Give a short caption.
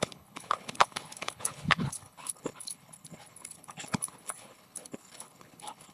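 Airedale Terrier panting.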